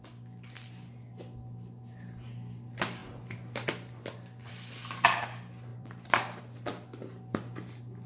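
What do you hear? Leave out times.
Glossy slime being stretched and kneaded by hand, giving a string of sharp pops and wet smacks.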